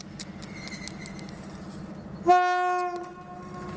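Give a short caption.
SU42 diesel locomotive approaching slowly, its engine running with a steady drone that grows louder as it comes closer.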